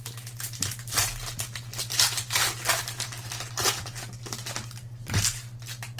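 Trading card pack's foil wrapper crinkling and tearing as it is opened by hand, a faint run of short crackles, over a steady low hum.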